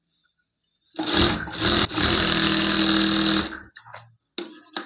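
Industrial single-needle lockstitch sewing machine running a seam through layered fabric for about two and a half seconds, starting about a second in and stopping abruptly. It is followed by short rustles and clicks as the fabric is shifted under the presser foot.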